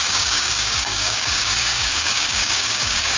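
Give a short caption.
Thin slices of beef tongue sizzling in a hot nonstick pan over high heat while being stirred with chopsticks.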